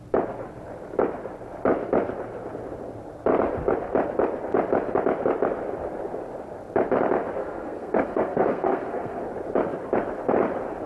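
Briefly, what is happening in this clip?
Fireworks going off: many sharp bangs and pops in quick, irregular clusters over a continuous crackle.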